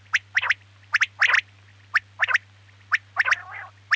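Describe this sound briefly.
Recorded quail calls of the kind played as a hunting lure.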